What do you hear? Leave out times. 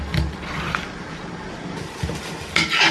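Kitchen knife slicing vegetables on a marble chopping board.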